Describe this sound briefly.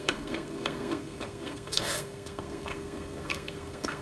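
Close-miked chewing of gingerbread with the mouth closed: small crunching clicks.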